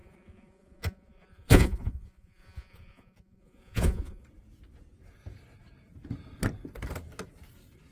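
Wooden cabinet and closet doors being handled, opened and shut: a string of separate knocks and thuds, the loudest about one and a half seconds in and another about halfway, then a cluster of smaller clunks near the end as a refrigerator door is opened.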